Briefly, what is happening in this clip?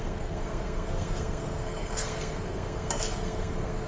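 A metal spoon and a wooden spatula tossing dressed cucumber salad in a stainless steel mixing bowl.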